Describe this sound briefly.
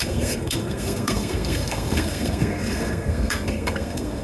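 Heavy knife scraping the scales off a large katla carp.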